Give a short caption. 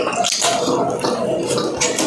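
Close-up eating sounds of two people eating fried chicken.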